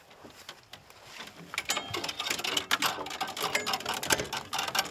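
Irregular metallic clicking and rattling around an aluminium diamond-plate dog box in a pickup bed, sparse at first and busy from about one and a half seconds in.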